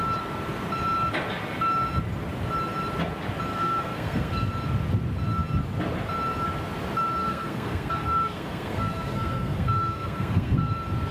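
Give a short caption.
A heavy site vehicle's reversing alarm beeping over and over at one pitch, over the low rumble of a running diesel engine.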